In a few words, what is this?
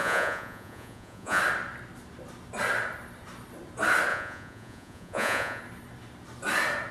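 breathing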